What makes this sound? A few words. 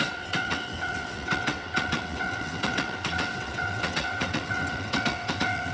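crossing bell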